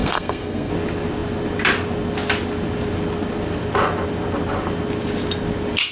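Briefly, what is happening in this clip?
Open, lit Zippo lighters being handled: scattered sharp metallic clicks and clinks.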